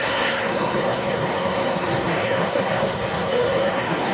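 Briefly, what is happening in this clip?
Large log band saw running steadily.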